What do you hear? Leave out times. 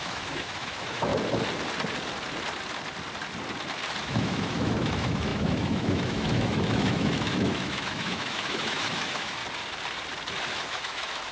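Steady rain.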